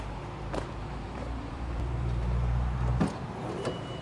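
Subaru Impreza WRX STi's turbocharged flat-four boxer engine idling steadily, its low hum swelling for a moment. A sharp click about three seconds in as the car's door is opened.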